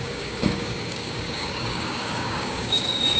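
Steady background noise of road traffic that starts abruptly a fraction of half a second in, with a single sharp knock about half a second in and a faint thin whistle near the end.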